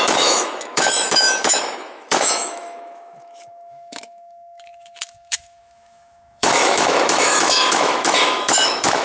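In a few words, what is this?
pistol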